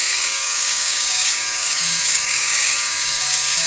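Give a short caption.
Philips OneBlade Pro QP6520 electric shaver running steadily while it is drawn over two-day stubble on the cheek, shaving dry.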